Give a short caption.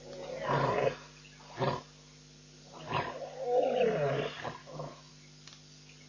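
Lion roaring: a bout of long, loud moaning roars that fall in pitch.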